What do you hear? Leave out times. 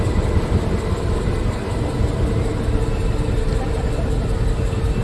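Heavy truck's diesel engine running steadily at low revs, a deep, even rumble that holds without revving.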